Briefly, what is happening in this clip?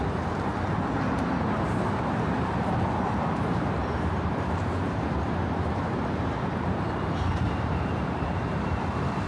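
Steady city street traffic noise, a continuous wash of passing vehicles with a low engine hum underneath.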